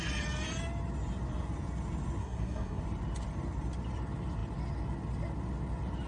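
Steady cabin noise of a Ryanair Boeing 737-800 in flight: the deep rumble of its CFM56 jet engines and the airflow over the fuselage, heard from a rear window seat. A high-pitched voice sounds briefly in the cabin near the start.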